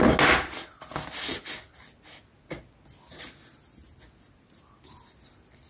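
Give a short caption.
Cut PVC foam sign letters being handled and shifted on a layout template.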